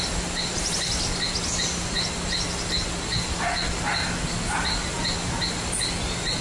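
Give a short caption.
Outdoor field ambience.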